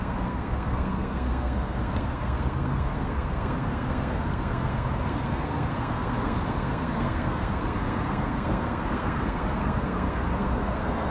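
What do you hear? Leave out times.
Steady city street traffic: cars passing and engines running, with a heavy low rumble.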